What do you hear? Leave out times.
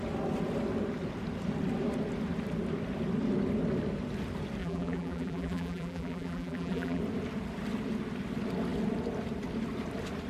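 Steady low rumble of wind and surf on a rocky shore, with a faint steady hum underneath.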